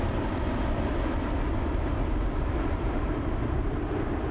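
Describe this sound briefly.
Airbus A380's four jet engines running steadily at take-off power as the airliner climbs away.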